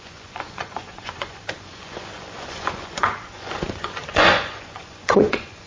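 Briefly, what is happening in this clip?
Stainless-steel radiator guard being worked into place against a motorcycle radiator by hand: a run of faint light taps and clicks.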